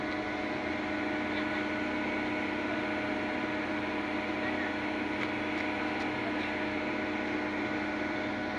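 SANY truck-mounted crane's engine running at a steady speed, with a steady mechanical whine of several held tones.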